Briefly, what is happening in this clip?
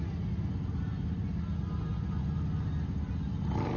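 Two touring bagger motorcycles' engines rumbling at the drag-strip start line.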